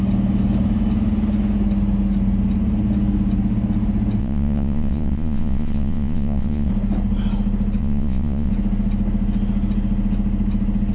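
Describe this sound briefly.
Diesel engine of a Peterbilt 389 semi truck running steadily as the truck drives along, a constant low drone heard from inside the cab.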